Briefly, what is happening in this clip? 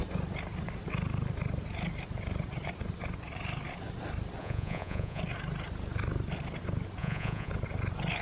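A tabby cat chewing on a chewy string cat treat: irregular wet chewing clicks over a continuous low rumble from the cat.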